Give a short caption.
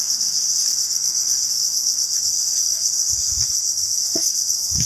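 A steady, high-pitched chorus of insects chirring in coastal mangrove scrub.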